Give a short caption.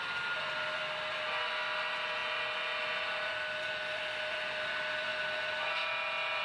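HO scale model freight train rolling past with its diesel locomotive sound running, a steady mechanical whine throughout.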